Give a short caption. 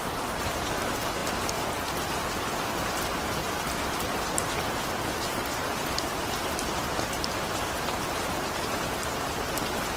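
Steady rain falling, an even hiss scattered with sharp ticks of single drops striking.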